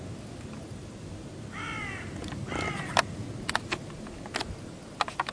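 A bird calls twice, about a second apart, each call about half a second long, with scattered sharp clicks around it over a faint outdoor background.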